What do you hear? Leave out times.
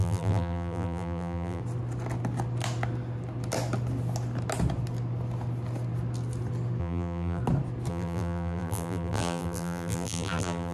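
Ballpoint pen poking and prying at a cardboard box's sealed flap: scattered short clicks and taps of pen and fingers on cardboard, over a low steady hum.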